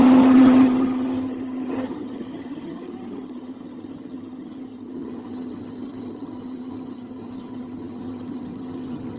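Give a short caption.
Metal lathe turning a steel gear shaft with the cutting tool in the cut, peeling off chips: a steady motor hum under a high, thin whine from the cut.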